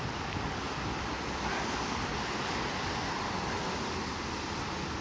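Traffic on a wet city street: a steady hiss of car tyres on rain-soaked asphalt.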